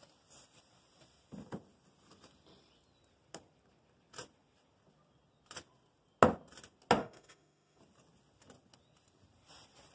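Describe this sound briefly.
Scattered soft knocks and rubbing as a 3D-printed plastic adapter is pushed by hand into the rubber grommet in a sheet-metal blast cabinet's back panel.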